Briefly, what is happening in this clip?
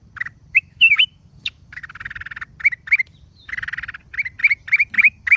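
Black-crested bulbul calling.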